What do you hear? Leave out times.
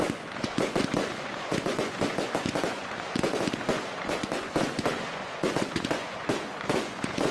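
Aerial fireworks firing and bursting in rapid succession: a dense, unbroken barrage of launches, bangs and crackle.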